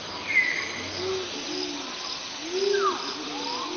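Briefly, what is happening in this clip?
Forest birds and insects: a steady high-pitched insect drone under many short, down-slurred bird whistles.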